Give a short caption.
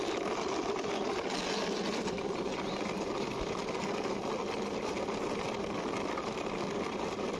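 Plastic toy car pushed by hand along a rough wall top, its plastic wheels rolling and rattling in a steady, rapid clatter.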